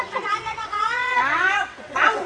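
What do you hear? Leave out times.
Children's voices calling out with rising and falling pitch.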